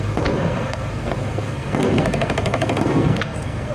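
St. Mary Fireworks aerial fireworks shells going off with sharp single bangs. About two seconds in comes a rapid run of small bangs, roughly ten a second, for just over a second.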